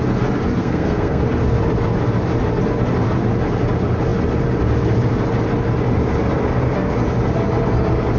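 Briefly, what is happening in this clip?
Laverda combine harvester running steadily as it cuts wheat: a constant mechanical drone of engine and machinery.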